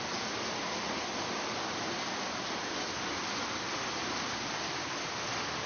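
Heavy typhoon rain pouring down, a steady, unbroken rushing hiss.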